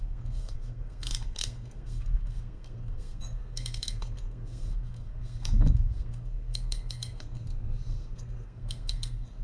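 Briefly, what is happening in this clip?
Irregular small clicks and metallic clinks of parts and tools being handled on a Penn Spinfisher 750SS spinning reel during its rebuild, over a steady low hum.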